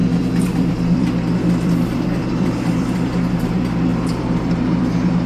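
Steady low electric hum of a kitchen appliance motor, with a few faint light clicks as metal tongs lift orange peels from a pot.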